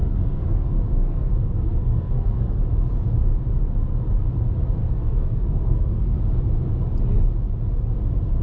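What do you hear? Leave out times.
Steady low rumble of a car driving at highway speed, heard inside the cabin: tyre and road noise with the engine beneath.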